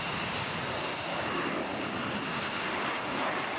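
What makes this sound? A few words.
jet engine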